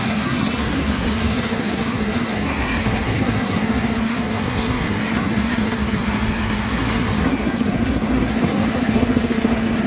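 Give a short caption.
Steady mechanical din of a stone-crushing plant at work, with crushers, vibrating screens and conveyors running under a constant hum.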